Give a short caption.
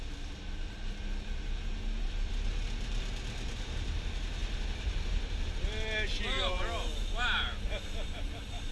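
Diesel locomotive engine running, heard from inside its cab, with a steady low rumble.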